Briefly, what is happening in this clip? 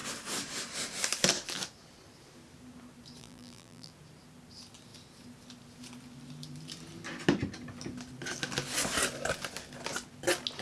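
Packing tape on a cardboard shipping box being slit with a knife and pulled off.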